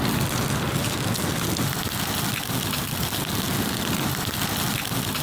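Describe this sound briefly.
Wood campfire of burning logs crackling, with sharp, irregular pops and snaps over a steady hiss.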